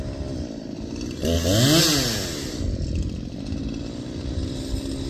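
Chainsaw revved once, rising to high speed about one and a half seconds in and dropping back after about a second, over a steady engine drone.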